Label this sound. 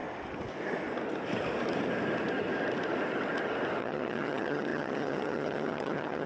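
surf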